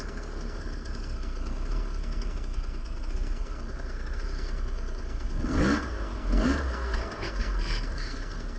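Dirt bike engine idling, with the throttle blipped twice in quick succession about five and six seconds in, each rev rising and falling back.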